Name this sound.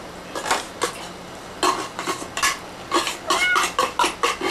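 cat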